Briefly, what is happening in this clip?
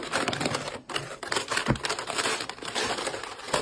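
Plastic makeup compacts, palettes and jars clattering and rattling against one another and a wire-mesh basket as they are tipped out onto carpet.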